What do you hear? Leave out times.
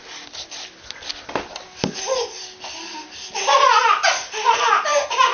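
Baby laughing.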